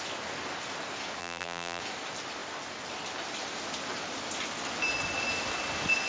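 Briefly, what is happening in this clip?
Steady rain falling on a swimming pool's water and a wet brick patio.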